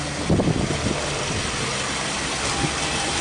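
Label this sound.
car engine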